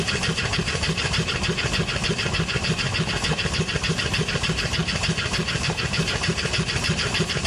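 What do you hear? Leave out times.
A 5 hp single-cylinder steam engine running steadily on steam from a vertical boiler. It makes a fast, even beat of exhaust chuffs over a constant hiss of escaping steam.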